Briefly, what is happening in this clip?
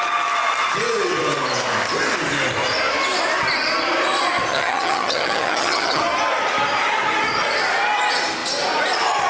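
Live basketball game sound in a gymnasium: a basketball bouncing repeatedly on the hardwood court, under indistinct voices of players and spectators.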